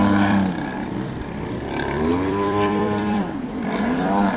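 Engines of giant-scale Extra 330SC radio-controlled aerobatic planes flying overhead, the engine note rising and falling in pitch as they manoeuvre. It is loud at first, drops away about a second in, and swells again with a rising then falling pitch from about two seconds in.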